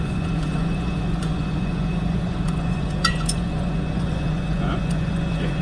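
An engine running steadily at idle, a low even hum at one pitch, with a few faint clicks a little before the middle.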